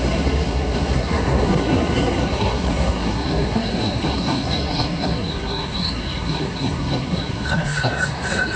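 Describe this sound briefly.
MBTA commuter train led by an HSP-46 diesel-electric locomotive arriving at about 16 mph.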